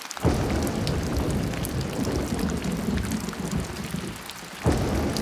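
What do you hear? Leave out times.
Heavy thunderstorm: rain hissing steadily under a deep thunder rumble.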